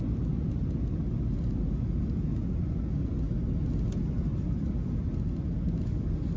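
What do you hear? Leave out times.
Steady low rumble of an Airbus A380 heard from inside the passenger cabin as it rolls along the runway: engine noise and runway rumble.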